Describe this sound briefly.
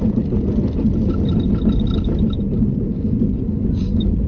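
Steady road and engine rumble heard from inside a moving car.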